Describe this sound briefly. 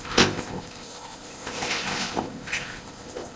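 A farm animal calling a few times in the background, short wavering cries.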